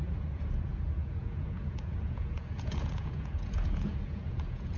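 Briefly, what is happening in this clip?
Steady low road and engine rumble heard inside a car's cabin, tyres running on a wet road, with scattered light ticks throughout.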